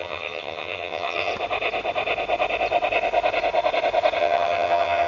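Sound decoder of a garden-scale model steam locomotive playing rapid, steady chuffing through its small loudspeaker, growing louder as the train comes closer.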